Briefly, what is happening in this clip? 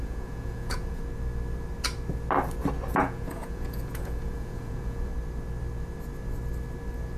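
A few light clicks of a carving knife working basswood.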